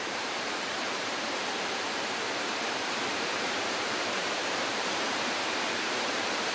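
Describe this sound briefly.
Waterfall: water pouring down a rock face into a pool, a steady, even rush.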